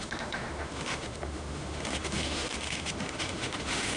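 Light metal clicks and scrapes of snap ring pliers working the axle snap ring out of a Dana 60 front hub, with a few faint metallic tings, over a low steady hum.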